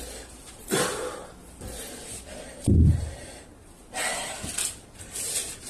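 A man breathing hard and loud between sets of burpees and kettlebell swings, several heavy breaths, with one heavy thud on the floor about two and a half seconds in.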